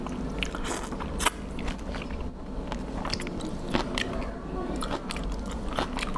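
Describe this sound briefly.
Close-miked mouth sounds of eating marinated whole shrimp: a dense run of short wet clicks and smacks from biting, sucking and chewing, over a steady low hum.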